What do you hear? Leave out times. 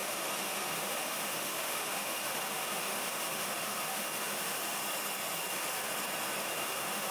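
An old flat file held against a steel pipe turning in a Colchester lathe, rasping steadily as it scrapes off the powder coating. The lathe runs underneath with a steady whine.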